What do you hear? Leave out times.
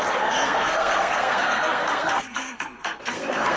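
People laughing: continuous snickering and chuckling.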